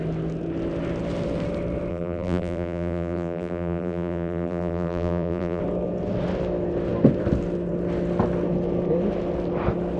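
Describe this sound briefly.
A motorboat engine drones steadily.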